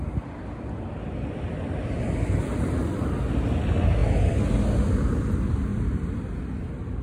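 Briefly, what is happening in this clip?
Road traffic.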